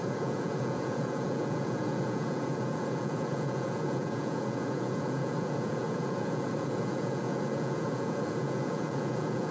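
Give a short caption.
White-noise track: a loud, even, unchanging rush with most of its weight low in pitch.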